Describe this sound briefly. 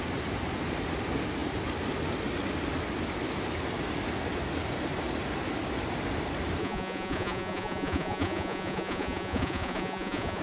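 Rain-swollen, muddy creek in spate rushing steadily over rocks, a continuous rush of water.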